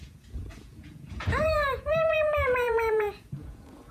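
Domestic cat meowing twice close to the microphone: first a short meow that rises and falls, then a longer one that slowly drops in pitch. Low rubbing and handling noise from the camera against the cat's fur runs around the meows.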